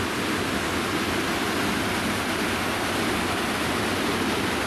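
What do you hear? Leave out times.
Waterfall rushing, a loud, steady wash of water noise.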